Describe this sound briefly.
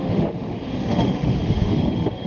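Nankai 8000-series airport express train passing through a station without stopping.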